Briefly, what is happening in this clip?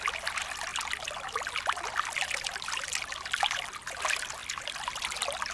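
A small trickle of water falling from a rock ledge into a shallow pool, splashing steadily.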